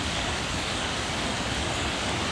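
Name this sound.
waterfall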